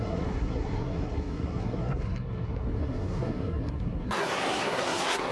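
Wind buffeting a skier's action-camera microphone at speed, a heavy low rumble. About four seconds in, the rumble drops out and a bright hiss takes over.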